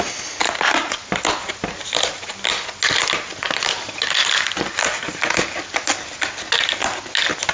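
Cardboard pieces being pushed out of a board game punchboard: a quick, irregular run of small snaps and tearing sounds.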